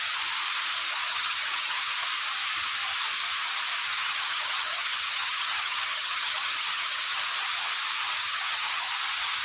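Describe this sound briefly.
Waterfall rushing: a steady, even hiss of falling water, mostly high in pitch with little low rumble.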